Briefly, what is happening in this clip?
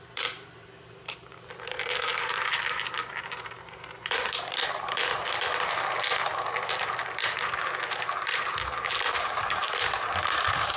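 Plastic marbles rolling and clattering through the plastic tubes, chutes and funnel bowls of a toy marble run.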